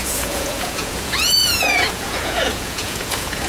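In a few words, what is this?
kitten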